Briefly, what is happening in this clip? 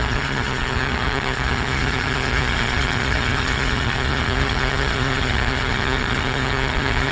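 Crane engine running steadily while the crane hoists on its hook.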